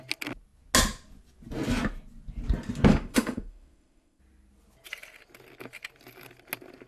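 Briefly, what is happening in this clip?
Metal parts and hand tools handled on a workbench while a flange bearing housing is pressed onto a shaft and set against a metal plate.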